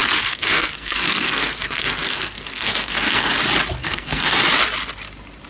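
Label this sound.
plastic bag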